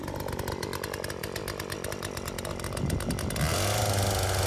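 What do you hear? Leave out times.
Poulan Pro 42cc two-stroke chainsaw idling.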